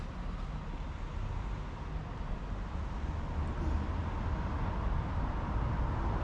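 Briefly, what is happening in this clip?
Road traffic on a town street.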